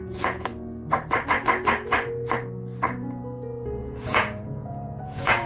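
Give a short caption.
A chef's knife slicing a halved onion thinly on a wooden cutting board.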